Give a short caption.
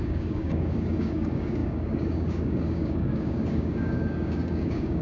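Steady, loud low rumble of airliner cabin noise inside an Airbus A350-900.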